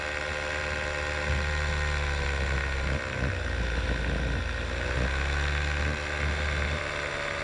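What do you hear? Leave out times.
Powered paraglider's engine and propeller running through take-off and climb-out.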